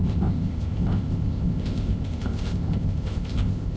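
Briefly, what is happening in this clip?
Hyundai New Super Aerocity city bus heard from inside the cabin: its C6AF CNG engine and road noise make a steady low rumble that swells and eases as the bus moves through traffic, with cabin rattles.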